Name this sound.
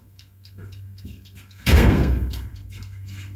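thump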